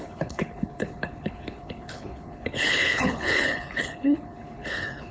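A Bengal cat scratching its neck with a hind paw: a run of soft ticks, then bursts of scratchy rustling as the claws rake through its fur.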